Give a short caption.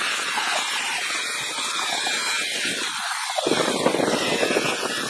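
Bench grinder running with steel slip joint pliers pressed against its spinning fiber wheel: a steady, loud grinding hiss of metal being scoured, which dips briefly a few times as the pliers are shifted on the wheel.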